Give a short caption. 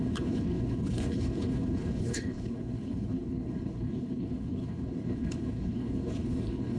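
A steady low hum of running workshop machinery, like a fan or blower, with a faint steady tone in it. About six small sharp clicks come through it at irregular intervals, from tweezers and new mouse feet against the mouse's plastic shell.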